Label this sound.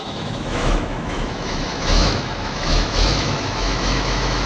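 tractor engine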